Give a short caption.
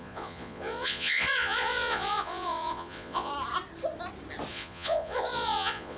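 Baby laughing hard in repeated fits, with short breaks between the bursts.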